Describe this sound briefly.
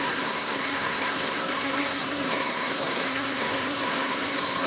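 Small motor-driven grain mill grinding dried corn kernels into meal. It runs steadily, with a high whine.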